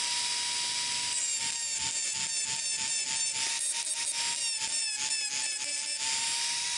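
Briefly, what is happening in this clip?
Handheld rotary tool with a pink abrasive grinding stone, running at high speed with a steady high whine. In several bouts the stone grinds against the metal of a hand-forged drawing compass with a rasping sound, and the whine sags slightly in pitch under the load.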